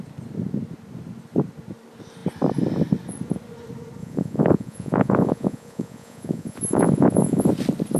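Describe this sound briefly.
Footsteps through tall dry grass, the stalks rustling and brushing with each step.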